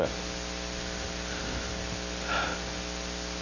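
Steady electrical mains hum and hiss in the recording, with one short vocal sound from the man, falling in pitch, about a third of half a second in, and a faint soft sound a little past the middle.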